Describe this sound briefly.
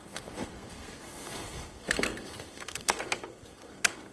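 Handling noise of a camera being carried and repositioned: rubbing and low rumble, with sharp clicks and small knocks.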